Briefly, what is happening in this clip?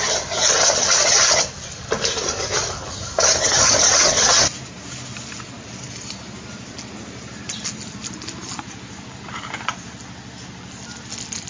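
A pot of dark liquid boiling hard, with a steady sizzling, bubbling hiss, while a metal spoon stirs and scrapes against the metal pot.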